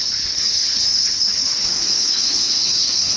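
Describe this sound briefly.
Insects calling in one continuous, high-pitched drone.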